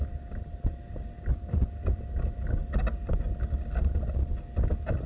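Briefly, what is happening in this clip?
Wheelchair rolling along paving, heard through a camera mounted on the chair: a loud, continuous low rumble and rattle with frequent knocks as the wheels cross bumps and joints, over a faint steady hum.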